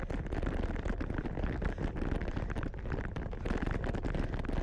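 Gravel bike tyres rolling over loose gravel: a steady dense crunching and crackling with the bike rattling, over a low rumble of wind on the microphone.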